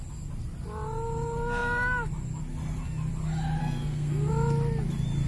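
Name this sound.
animal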